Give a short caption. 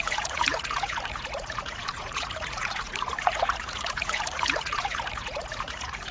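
Steady, dense noise of a large stadium concert crowd, with a low hum underneath.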